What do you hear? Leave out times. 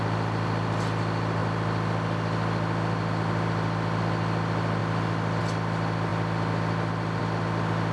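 Circular sawmill running free with no log in the cut: its power unit and drive run at a steady pace while the large circular head saw spins.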